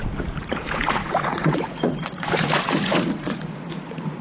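Small hooked fish splashing at the water's surface as it is reeled in beside the boat: a string of short, irregular splashes.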